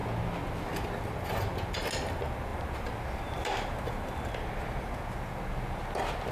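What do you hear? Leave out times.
Strip of expanded steel being bent and worked with pliers: a steady low hum with a few isolated clicks.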